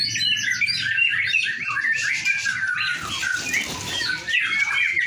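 White-rumped shamas (murai batu) singing a fast, varied run of chirps and whistles; near the end one note rises into a rapid trill. A low background murmur runs underneath.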